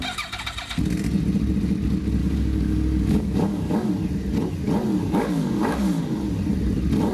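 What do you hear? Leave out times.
Motorcycle engines revving, with many overlapping rises and falls in pitch.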